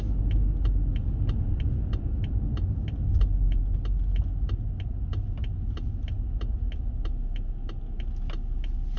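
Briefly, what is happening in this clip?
Road and engine noise inside a moving car: a steady low rumble.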